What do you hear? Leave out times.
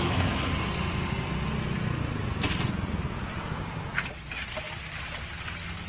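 Batagor sizzling and bubbling in a wok of hot frying oil, with occasional clicks and scrapes of a metal spatula and wire strainer against the wok, over a low steady hum.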